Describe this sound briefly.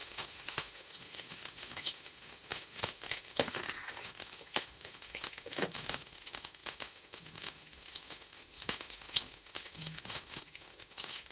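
Pork bola-bola patties deep-frying in oil in a wok: a dense, irregular crackling and popping.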